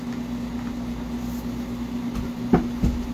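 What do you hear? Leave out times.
A steady low hum.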